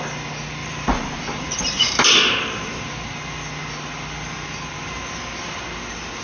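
Steady hum of lab machinery with a faint high tick about once a second. About a second in comes a single thump, and just after two seconds a louder sharp crack that dies away over about half a second.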